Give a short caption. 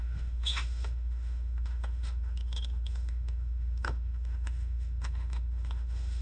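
The aluminium RAM access cover of a 2019 27-inch iMac being set back over the memory bay and pressed into place: light metal scrapes and small clicks.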